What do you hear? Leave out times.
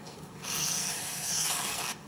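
Felt-tip marker drawing on a sheet of paper.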